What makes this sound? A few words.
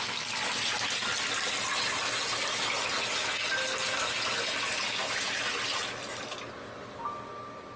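water tap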